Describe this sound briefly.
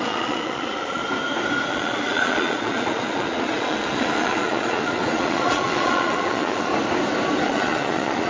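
R211A subway train pulling out and passing close by. Its electric traction motors whine in rising tones as it picks up speed.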